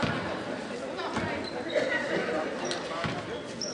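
A basketball bouncing a few times on a gym's wooden floor, the thuds spaced unevenly, with voices chattering in the hall.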